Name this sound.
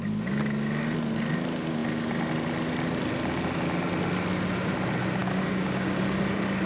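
snowmobile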